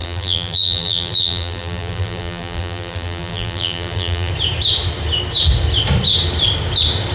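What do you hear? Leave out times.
Duckling peeping.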